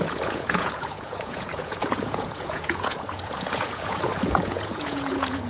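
Small sea waves lapping and splashing irregularly against a rocky shore, with a faint steady low hum underneath.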